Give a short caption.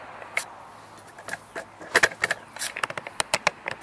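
Aerosol spray paint can being shaken.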